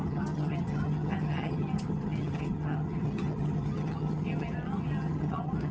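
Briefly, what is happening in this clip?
Steady low drone of a Boeing 737-800's cabin, its CFM56 engines running at taxi power as the jet taxis after landing, with a cabin crew announcement over the PA system.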